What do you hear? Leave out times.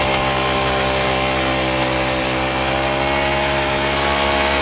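Motorized hoe running steadily, its pitch wavering slightly, while its rotating head churns through soil around the plants.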